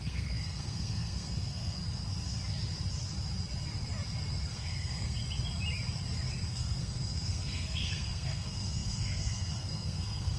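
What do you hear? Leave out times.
Forest ambience: a steady high-pitched insect drone.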